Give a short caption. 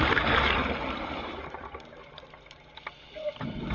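Scuba diver breathing through a regulator underwater.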